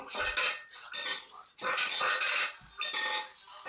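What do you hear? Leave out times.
Paper rustling and crinkling as fingers fold and pinch a small red paper shape, in several short crisp bursts.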